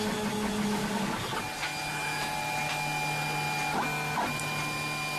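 Stepper motors of a MendelMax 3D printer driving the print head and bed mid-print, a faint steady whine whose pitch shifts about one and a half seconds in as the moves change. A couple of brief ticks come a little past the middle.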